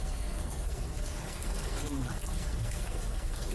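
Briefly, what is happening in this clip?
Water dripping and splashing from a plastic mesh basket dipped into a shallow concrete crayfish tank, with scattered light clicks over a steady low hum.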